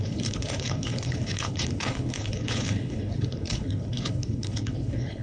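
Irregular small clicks and crinkles of a trading-card booster pack's foil wrapper and cards being handled, over a low steady hum.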